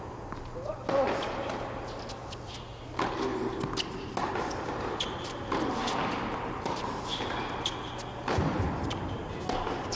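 Tennis rally on an indoor hard court: racket strikes and ball bounces come as sharp hits a second or more apart, the loudest about half a second in, echoing in the hall. Short shoe squeaks fall between the hits.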